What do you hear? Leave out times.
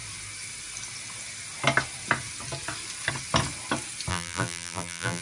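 Diced green pepper sizzling gently in oil in a frying pan.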